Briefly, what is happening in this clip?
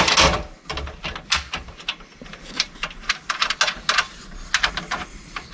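Handling noise from work on a hybrid car's IMA battery pack: irregular clicks, taps and knocks as hands and tools move metal covers, bolts and plastic connectors.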